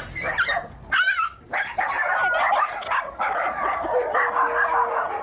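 Dog barking and yipping excitedly in a fast, almost unbroken run, with a rising-and-falling yelp a little after one second.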